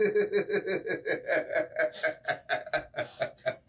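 People laughing hard, in quick breathy bursts about four a second.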